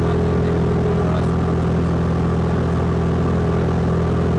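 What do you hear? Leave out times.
Light aircraft's piston engine and propeller droning steadily, heard from inside the cabin.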